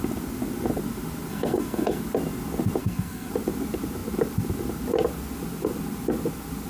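Light, irregular taps and clicks of small plastic toy dolls being handled and set down in a toy dollhouse, over low handling rumble on the phone's microphone.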